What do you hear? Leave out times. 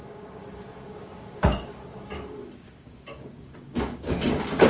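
Scattered knocks and clatter of household handling.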